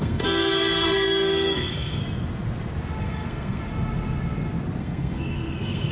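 A car horn gives one steady blast of about a second and a half, over the low rumble of road and engine noise heard inside a moving car. A fainter, higher-pitched horn toots briefly near the end.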